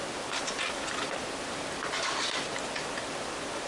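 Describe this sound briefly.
A small plastic sauce cup and a fork being handled over a paper food box.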